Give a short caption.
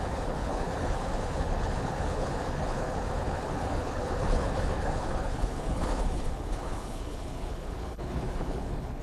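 Steady road and engine noise of a Freightliner Cascadia semi truck at highway speed, heard from inside the cab.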